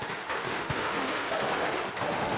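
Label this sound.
firecrackers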